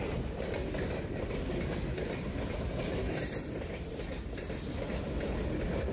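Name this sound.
freight train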